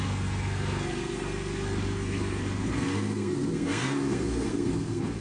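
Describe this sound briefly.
BMW E39 528i's 2.8-litre straight-six running with the exhaust removed and no muffler, really loud. It holds a steady idle.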